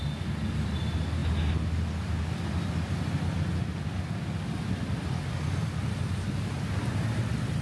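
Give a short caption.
Heavy rain mixed with steady city road traffic, a dense, continuous low rumble.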